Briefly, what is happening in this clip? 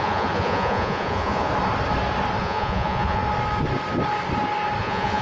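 Long Canadian Pacific freight train rolling by at a distance.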